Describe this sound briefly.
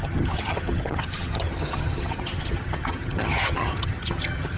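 Close-up eating sounds of a woman chewing spoonfuls of cream-topped chocolate cake: soft wet mouth noises and scattered short clicks.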